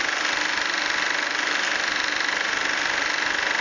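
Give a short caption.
Bauer B 8 B 35 mm cinema projector running steadily, film passing through its sprocket and intermittent mechanism.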